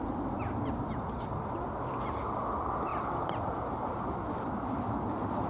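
A putter striking a golf ball once, a single short sharp click about halfway through, over steady outdoor background noise and faint bird calls.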